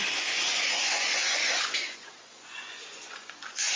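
Handheld torch hissing steadily as it is passed over wet acrylic pour paint to pop surface bubbles. It cuts off about two seconds in and starts again just before the end.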